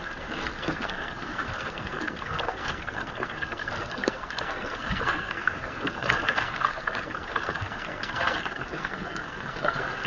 Chania, Crete, underwater
another spot for my hydrophone